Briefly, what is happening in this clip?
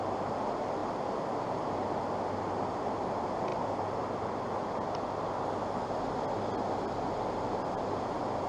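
Steady rush of a stream's current running over rocks, with no breaks or changes.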